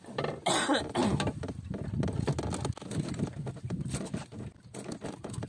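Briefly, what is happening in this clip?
Handling noise as squid-fishing lamps are moved about on a boat's gunwale close by.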